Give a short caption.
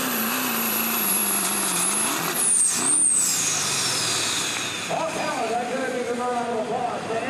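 A 2000 Ford Super Duty pickup's turbo-diesel V8 pulling a sled at full throttle.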